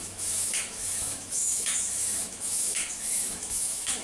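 Hand balloon pump inflating a white 12-inch latex balloon, each stroke a short rush of air, about two strokes a second.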